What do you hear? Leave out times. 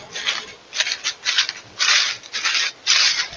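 Coyote walking through dry fallen leaves.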